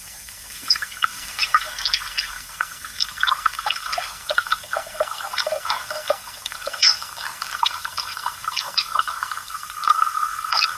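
Wine glugging steadily out of a glass bottle into a tin mug, starting about half a second in, while a spoon clicks and scrapes against a metal pan of beans. One sharp clink of the spoon about six and a half seconds in is the loudest sound.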